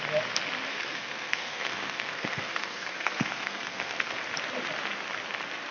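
Steady rain falling on wet paving and nearby roofs, an even hiss with scattered sharp drip ticks.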